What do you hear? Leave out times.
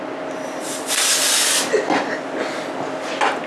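Hair spray bottle spraying onto hair.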